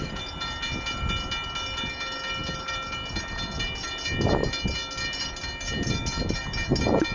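Railroad crossing bell ringing in a steady, rapid repeating pattern at a lowered-gate grade crossing, over the low rumble of an approaching ALP-45DP locomotive and train.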